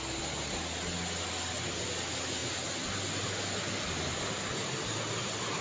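Steady rush of a waterfall: an even hiss with a low rumble that comes and goes underneath.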